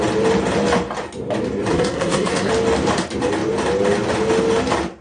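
Electric sewing machine stitching fabric: a rapid, even chatter of needle strokes over a motor whine that rises and falls in pitch as the machine speeds up and slows. It stops briefly near the end.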